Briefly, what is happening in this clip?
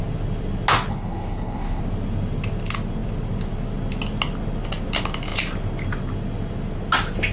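Hen's eggs being cracked by hand into a bowl.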